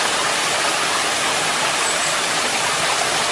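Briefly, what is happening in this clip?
Knife blade chopping and carving into a green bamboo tube.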